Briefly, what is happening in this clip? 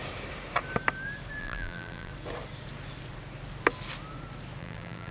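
Thin, wavering whistle-like animal calls at a high pitch, drawn out and broken into short phrases.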